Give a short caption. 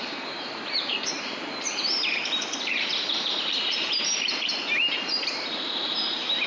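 Many small birds chirping and twittering over a steady soft hiss.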